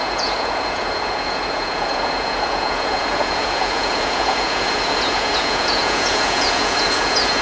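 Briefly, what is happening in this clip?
M62M diesel locomotive running light, approaching with its steady running sound growing slowly louder. Runs of short, high bird chirps sound over it several times.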